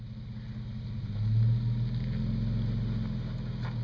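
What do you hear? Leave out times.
Toyota FJ Cruiser's 4.0 L V6 engine pulling in low gear up a rocky trail.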